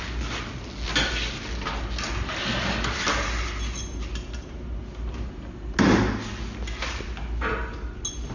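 Handling sounds at a serger: rustling and light clunks, with one sharp knock about six seconds in and a smaller click near the end.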